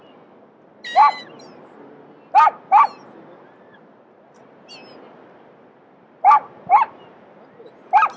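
Short, loud animal calls: two near the start, a single one about a second in, then two pairs, and three in quick succession near the end.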